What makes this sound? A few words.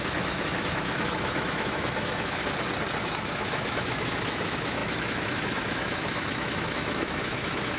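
truck engine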